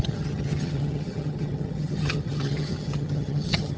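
A square of white paper being folded by hand and its crease pressed flat against a countertop: faint rustling and sliding, with a few small ticks in the second half.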